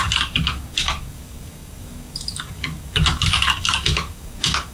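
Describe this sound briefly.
Typing on a computer keyboard.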